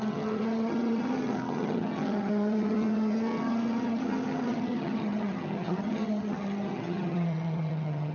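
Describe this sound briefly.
Honda Civic EG race car's four-cylinder engine heard from inside the stripped cabin, running hard at high revs with a fairly steady pitch.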